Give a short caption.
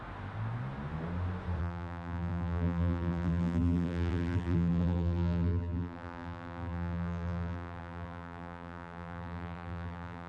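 A motor vehicle's engine passing.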